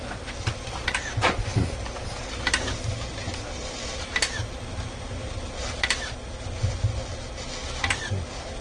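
Scattered light clicks and ticks, one every second or two, over a steady low hum.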